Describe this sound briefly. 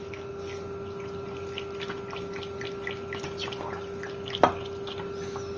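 Cat lapping water from a glass measuring jug: a quiet, irregular run of small wet clicks.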